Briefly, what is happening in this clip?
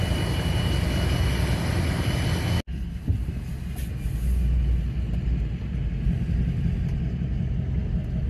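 Pickup truck engine running steadily.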